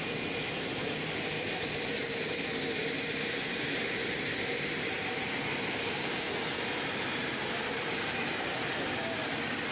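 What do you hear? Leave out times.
An EVA/LLDPE vacuum-cleaner hose extrusion line running: the extruder and winding machine's motors and gearboxes give a steady mechanical hum and hiss.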